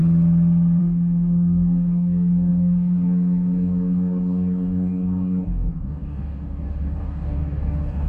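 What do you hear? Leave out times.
Nissan pickup truck's engine, heard from inside the cab, accelerating hard through the gears with a loud exhaust. The pitch climbs.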